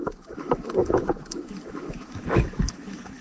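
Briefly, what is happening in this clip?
Underwater sound picked up through a camera housing: scattered sharp clicks and low knocks.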